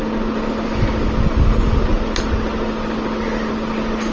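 A steady low hum, with rumbling handling noise on the microphone in the first couple of seconds and a single sharp click about two and a half seconds in.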